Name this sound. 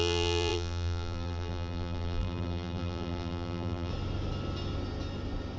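car horn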